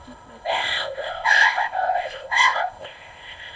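Two young women laughing hard with high-pitched squeals and gasps, in several outbursts starting about half a second in after a short lull.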